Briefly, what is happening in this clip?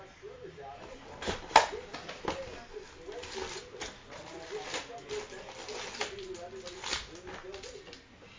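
Handling of a cardboard trading-card hobby box and its foil-wrapped packs being unpacked: light rustling and crinkling with scattered taps and clicks.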